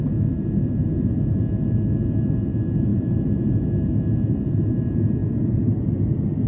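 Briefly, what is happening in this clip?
Steady cabin roar of a jet airliner climbing after take-off, heard inside the cabin: a loud, even engine and airflow drone heavy in the low end, with a few faint whining tones that drift slowly lower.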